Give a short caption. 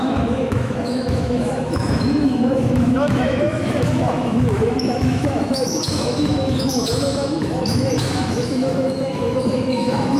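A basketball bouncing on a hardwood gym floor during a pickup game, with players' voices echoing in the large hall.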